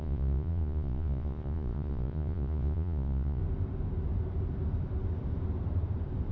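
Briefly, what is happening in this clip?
Steady traffic noise from an elevated highway, with a low wind rumble on the microphone and a faint steady hum throughout.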